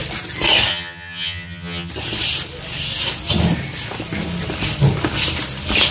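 A hand mixing flour into egg yolk, oil and water in a stainless-steel bowl, with wet squishing and scraping against the bowl in short irregular strokes. A few short low sounds come through in the background about three and a half to four and a half seconds in.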